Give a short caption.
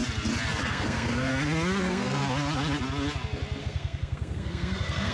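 Youth dirt bike engines revving as several riders pass one after another, the pitch climbing and dropping over and over with throttle and gear changes.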